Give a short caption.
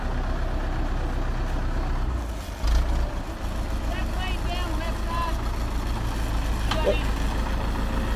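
Fiat-Allis 8D crawler bulldozer's diesel engine running steadily as the dozer is driven onto a flatbed trailer.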